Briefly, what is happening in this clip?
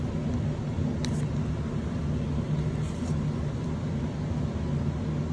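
A steady low mechanical hum.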